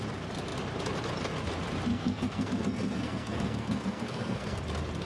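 Off-road vehicle engine running steadily while driving over rough dirt, with a rushing noise and frequent rattling clicks.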